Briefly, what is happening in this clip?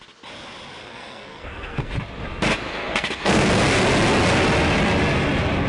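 Cheongung Block I surface-to-air missile launching from its canister.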